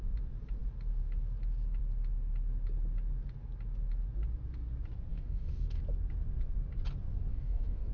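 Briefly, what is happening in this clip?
2004 Chrysler Town and Country minivan running, a steady low rumble of engine and road noise with a few short clicks and knocks scattered over it.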